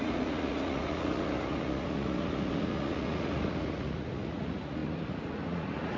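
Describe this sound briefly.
Steady rush of wind and road noise on a motorcycle riding through city traffic.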